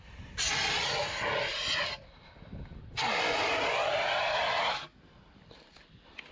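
Fire extinguisher discharging in two hissing bursts, each one and a half to two seconds long, about a second apart, as it is sprayed onto a pit bike that has caught fire. The bursts start and stop sharply.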